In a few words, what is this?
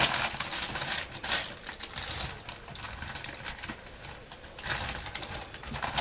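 plastic bag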